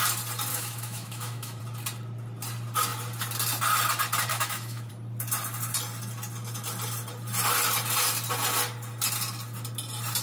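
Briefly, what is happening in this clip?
Coiled heating-element wire clinking and rattling against a GE dryer's metal heater housing and its ceramic insulators as the element is restrung by hand, in irregular runs of small metallic clicks and scrapes over a steady low hum.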